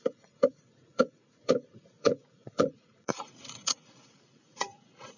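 Knife blade striking a bamboo tube to split it open: six sharp, hollow knocks about half a second apart, then a crackling split of the bamboo a little after three seconds in, and one more knock near the end.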